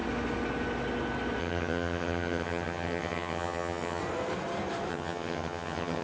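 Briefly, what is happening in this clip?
Self-propelled forage harvester running under load while chopping maize: a steady heavy engine drone with a high whine.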